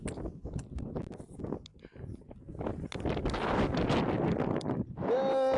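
Wind buffeting and crackling on the microphone, then, near the end, a long, loud yell of celebration held on one note that steps up higher as it goes on.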